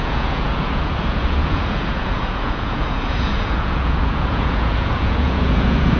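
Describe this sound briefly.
Steady city road traffic.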